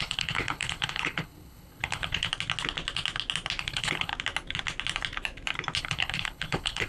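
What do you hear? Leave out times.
Fast continuous typing on an aluminium gasket-mount mechanical keyboard (Monstargear XO K80 Alu) with Krytox-lubed Gateron X switches, PBT keycaps and foam and tape-mod dampening. Dense key clacks, with three short breaks in the typing.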